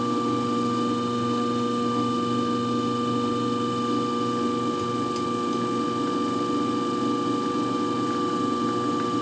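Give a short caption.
Electric potter's wheel running.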